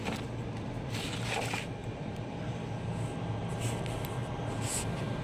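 Steady low background hum of running machinery, with a brief rustle about one and a half seconds in.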